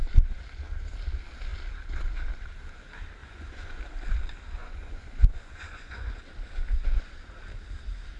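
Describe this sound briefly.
Wind rushing over a small action-camera microphone, a low rumble, while skis slide and scrape over packed, groomed snow on a downhill run.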